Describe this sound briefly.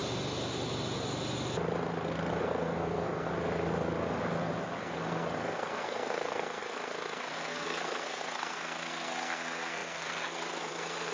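Air-ambulance helicopter's turbine engine and rotor running loud and steady as it lifts off.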